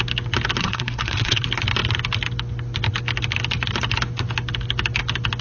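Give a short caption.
Fast typing, about 100 words a minute, on a Cherry G80-11800 mechanical keyboard with vintage Cherry MX Brown switches that are lubed and fitted with switch films, under GMK keycaps.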